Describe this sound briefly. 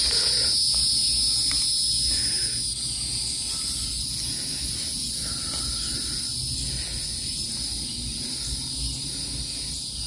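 Steady high-pitched drone of an outdoor insect chorus.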